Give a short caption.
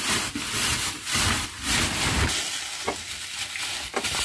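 Clear plastic bag crinkling and rustling as hands rummage through it.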